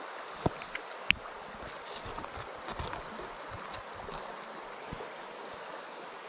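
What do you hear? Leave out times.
A small rocky stream runs steadily, with a few short sharp clicks and knocks over it.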